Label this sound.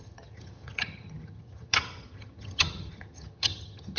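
slime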